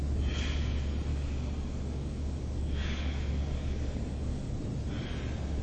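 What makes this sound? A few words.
breathing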